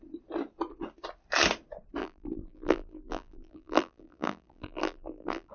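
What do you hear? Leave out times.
Close-miked chewing of grilled eel in a lettuce wrap.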